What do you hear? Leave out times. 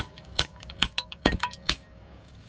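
A small metal hand spade scraping loose soil into a hole.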